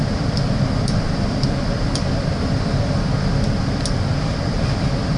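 Steady low background hum of the recording room, with a handful of light, short clicks scattered irregularly through it.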